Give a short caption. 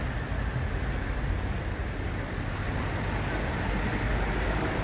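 Steady street noise of road traffic, an even rumble with no distinct single events.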